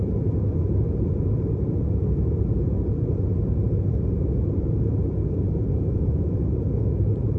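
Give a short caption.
Embraer E190's two General Electric CF34 turbofan engines at takeoff thrust, heard inside the cabin during the takeoff roll: a steady, loud, deep roar with a thin high whine over it.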